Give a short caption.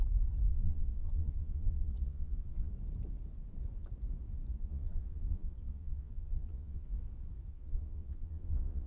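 Wind buffeting the microphone.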